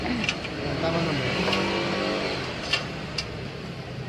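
Cordless drill-driver motor whining as it spins a bolt into a motorcycle top-box bracket, running steadily for about two seconds and then fading, with a few sharp clicks.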